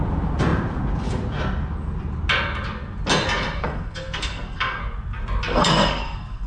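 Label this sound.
loading gear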